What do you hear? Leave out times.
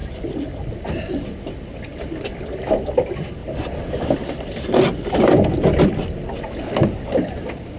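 Water slapping against the hull of a small boat drifting with its engine quiet, under a steady low rumble. Short knocks and thuds of handling on deck come now and then.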